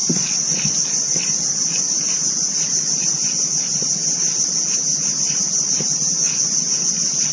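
Steady, high-pitched drone of insects, with faint low knocks now and then.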